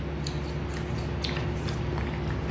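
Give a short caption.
A macaque chewing soft jackfruit flesh, with scattered wet mouth smacks and clicks. A steady low hum runs underneath.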